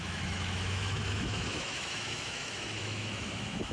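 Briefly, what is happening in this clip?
Ford Super Duty fire squad truck's engine and tyres as it drives up and past.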